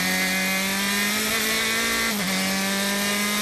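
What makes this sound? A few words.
race car engine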